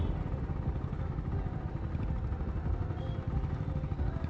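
Motorcycle engine running on the move, under a steady, fluttering rumble of wind on the microphone.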